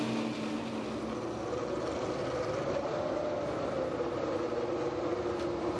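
Matra V12 Formula One engine idling steadily, with a slight swell in pitch about three seconds in.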